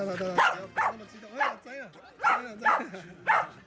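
Corgis barking and yipping excitedly in greeting, in a run of about five or six short, sharp, high barks.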